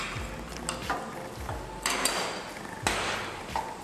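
A small ceramic bowl knocked against a nonstick frying pan to empty chopped onion into melted butter, giving a few sharp knocks. A wooden spatula then stirs and scrapes the onion around the pan.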